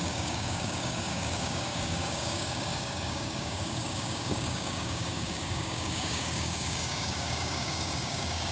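New Holland 8080 combine harvester running steadily as it cuts wheat: its diesel engine and threshing machinery make an even low hum.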